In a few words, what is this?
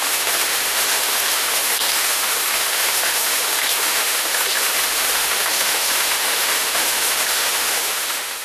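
rain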